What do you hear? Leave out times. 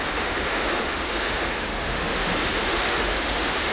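Car driving in heavy rain, heard from inside.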